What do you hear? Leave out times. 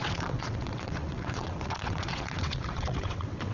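Plastic toy wrapper crinkling as it is handled: a run of faint, irregular crackles.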